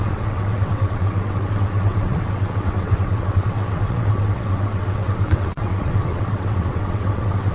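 Steady low electrical-sounding hum over background noise, with a single faint click a little before five and a half seconds in.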